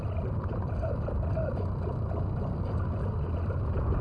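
Steady road and engine noise inside a car cruising at highway speed, picked up by a dashcam microphone: a low, even rumble with no breaks.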